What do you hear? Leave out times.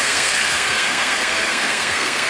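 Electric 00-gauge model trains running on the track: a steady running noise of the motors and wheels on the rails.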